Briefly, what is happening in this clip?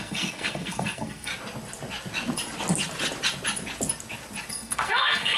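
A puppy scuffles with a plush toy, with soft rustles, small knocks and a few dog noises.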